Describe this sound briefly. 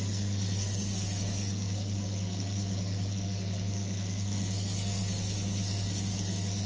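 Timken-style friction tester's electric motor running steadily, a loud, even low hum with a constant high hiss over it.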